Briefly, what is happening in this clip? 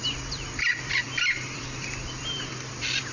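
A steady high-pitched insect drone under frequent short bird calls and chirps that come in scattered bursts.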